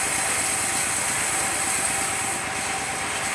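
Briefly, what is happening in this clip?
Circular sawmill ripping coconut-wood boards: the blade and its motor run with a steady whine, and a harsh high hiss rises while the blade is in the wood.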